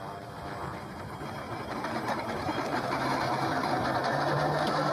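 Electric model-airplane power system, a D-Power 42-6 brushless motor turning the propeller, as the throttle is opened slowly for the takeoff run. The whirring grows steadily louder and rises slightly in pitch. There is a single click about five seconds in.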